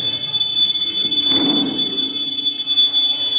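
Public-address microphone feedback: a steady high-pitched squeal held throughout. A louder rustling thump comes about halfway through as the microphone is approached and handled.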